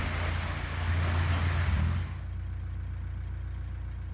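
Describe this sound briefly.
Narrowboat diesel engine running with a steady low hum.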